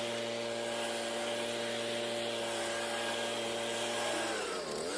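Handheld cordless leaf blower running with a steady whine and rush of air. About four and a half seconds in, its motor briefly slows and drops in pitch, then speeds back up.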